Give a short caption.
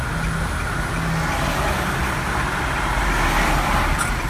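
Car turn-signal blinker ticking at a steady rate, over a steady low rumble of a car and road traffic.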